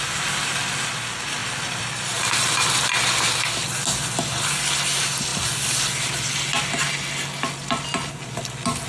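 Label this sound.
frying pan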